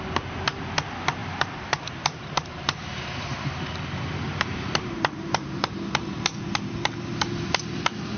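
Knife chopping into the fibrous husk of a green coconut: sharp blows about three a second, with a pause of about a second and a half in the middle.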